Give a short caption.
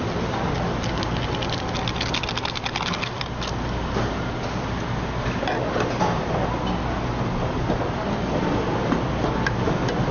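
Stovetop cooking: a steady hum from the gas burner and kitchen, with scattered clicks and scrapes of metal tongs against an aluminium pot as instant noodles are stirred.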